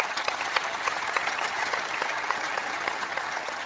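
Audience applauding: many hands clapping steadily in a large hall.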